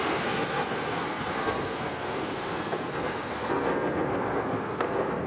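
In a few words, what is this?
thunder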